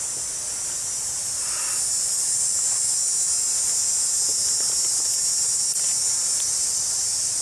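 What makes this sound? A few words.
insects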